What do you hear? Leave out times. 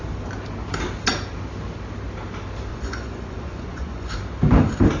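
Metal rotisserie skewers clicking as they are fitted and pushed through a pork loin on the spit.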